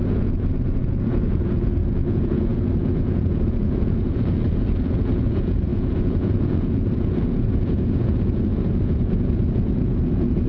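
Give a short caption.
Ryko SoftGloss XS 2.0 rollover car wash running, heard from inside the car's cabin: a steady low rumble and hum of the machine as its spinning cloth brushes scrub the car.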